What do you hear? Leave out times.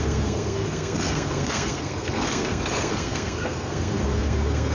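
Inside a 1999 NovaBus RTS transit bus on the move: the engine's pitch rises and falls several times as the bus pulls away and changes speed, with deep rumbles now and then and frequent sharp rattles and clatters from the body and fittings.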